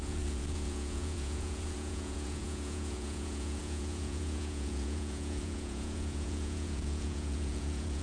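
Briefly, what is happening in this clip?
Outboard motor on an aluminium jon boat running steadily under way, holding one even pitch with no revving, over a constant hiss of wind and water.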